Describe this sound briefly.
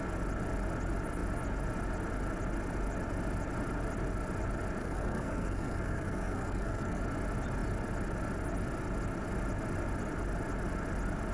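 Steady vehicle engine and running noise, an even low rumble with no change in speed or load.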